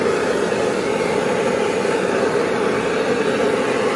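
Handheld butane gas torch burning with a steady, loud rushing flame as it singes the skin of a plucked rooster.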